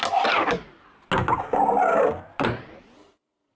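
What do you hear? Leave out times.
Fingerboard rolling on a wooden ramp and table, with sharp clacks of the board striking the wood.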